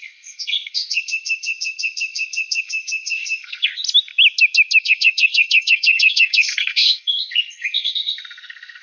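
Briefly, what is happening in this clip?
Nightingale singing a long series of varied phrases: fast runs of repeated notes, trills and single whistled notes, with short pauses between phrases.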